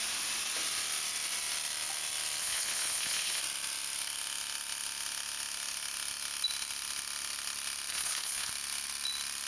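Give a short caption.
Flapping-wing nano air vehicle with a 10 cm wingspan powering up.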